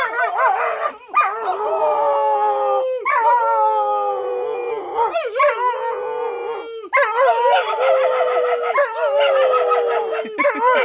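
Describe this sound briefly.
A man howling and a black-and-tan dog howling along with him: a string of long, wavering howls that overlap at times, broken by a few short pauses.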